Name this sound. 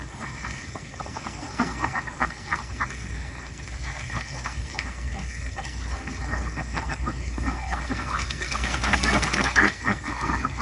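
duck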